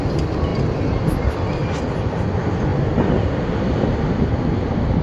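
Steady low rumble of a freight train's last tank cars rolling away on the rails, with a few faint ticks in the first couple of seconds.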